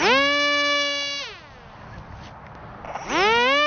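Small brushless electric motor of an RC flying wing driving a 6x4 pusher prop. It is throttled up to a steady whine for about a second and back down as a pre-launch check, then spun up again about three seconds in for the hand launch. A thin high whine runs alongside each run.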